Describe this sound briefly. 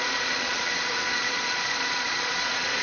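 Manual metal lathe running steadily: an even mechanical whine over a broad machine hum.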